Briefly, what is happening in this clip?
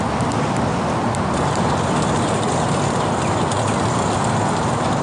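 Small wood fire burning in a folding metal twig stove under a pot of water.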